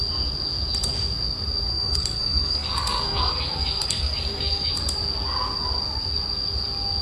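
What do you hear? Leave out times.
Insects chirring: a steady high-pitched drone.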